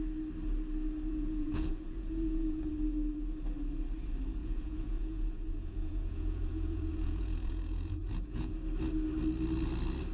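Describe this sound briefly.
John Deere 7530 Premium tractor's six-cylinder diesel engine running steadily while drawing a trailer of maize.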